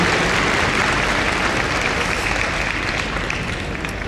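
Audience applause, gradually dying away.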